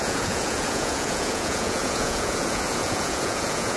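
Steady rushing of flowing river water, an even hiss with no breaks.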